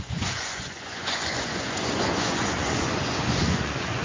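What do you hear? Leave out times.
Wind buffeting the phone's microphone in uneven gusts.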